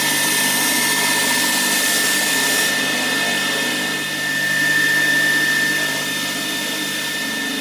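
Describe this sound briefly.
Belt grinder running with a steady motor whine while a forged steel knife blade is held flat against the belt, adding a hiss of steel being ground.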